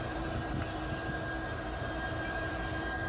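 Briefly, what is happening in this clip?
Canadian Pacific 7023, an EMD SD70ACU diesel-electric locomotive, idling.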